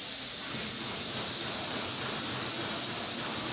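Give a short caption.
A steady, even hiss that holds at one level throughout, with faint scattered clatter beneath it.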